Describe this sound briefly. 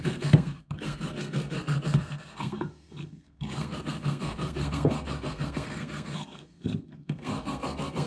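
Rust being scrubbed by hand off the metal cap of a vintage hand-crank ice cream freezer.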